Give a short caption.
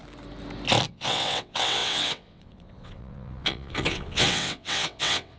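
Cordless drill drilling mounting holes for a plow's rubber snow deflector, run in several short trigger bursts.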